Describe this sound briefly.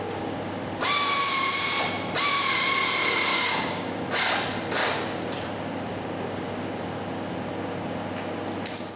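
Pneumatic tool tightening the engine-bracket bolts.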